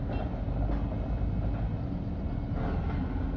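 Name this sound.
construction machinery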